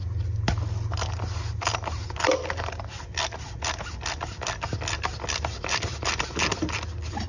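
Hand ratchet clicking in quick, irregular runs while loosening a plastic oil filter cap with a cap socket, over a steady low hum.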